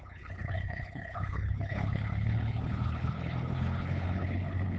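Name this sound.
tractor engine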